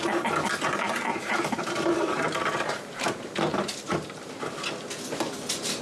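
Wooden spoon stirring a thin egg-and-vinegar dressing in an enamel saucepan, scraping and knocking against the pan's bottom and sides in irregular clicks and scrapes.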